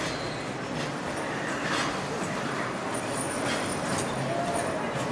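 Small ride-on Christmas train carrying children running past, its cars giving irregular clicks and knocks over the steady noise of a busy shopping-mall hall.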